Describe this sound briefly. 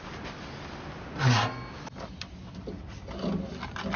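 Scattered knocks and clunks of a small metal wood stove being made ready, its door opened and split kindling set in the firebox.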